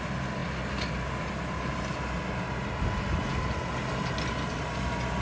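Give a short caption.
Tractor engine running steadily under load while pulling a plough through pasture ground.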